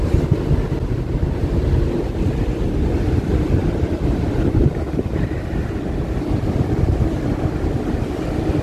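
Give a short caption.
Wind buffeting the microphone on a ferry's open outer deck, over the steady rumble of the ship and the rush of water along its hull.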